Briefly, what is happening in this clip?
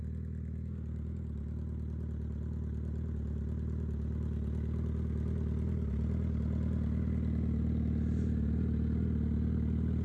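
Suzuki Hayabusa's inline-four engine idling steadily.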